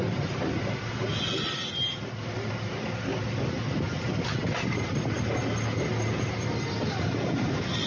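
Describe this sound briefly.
Crankshaft grinding machine running with a steady mechanical noise. A high hiss from the grinding wheel comes in three spells.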